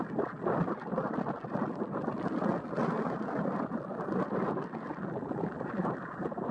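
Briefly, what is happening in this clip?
Boeing 777-300ER's GE90-115B jet engines heard from a distance during the landing roll-out: a steady, rough rumble with no clear tone, its loudness flickering throughout.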